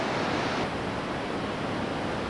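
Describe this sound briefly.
River in flood rushing and churning as whitewater through a gorge: a steady, loud rush of water.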